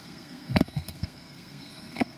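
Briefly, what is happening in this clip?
A handful of sharp knocks and clatters from a weighted fishing net being handled over river stones.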